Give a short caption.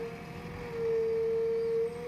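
JCB 3DX Eco Xpert backhoe loader's diesel engine running steadily as it works the front loader bucket through wet soil. Its steady note dips briefly now and then. A few sharp knocks are heard.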